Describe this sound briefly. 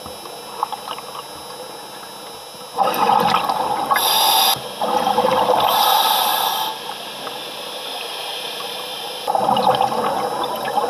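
Scuba diver breathing through a regulator underwater: several breaths, each a hiss of inhaled air and a rush of exhaled bubbles.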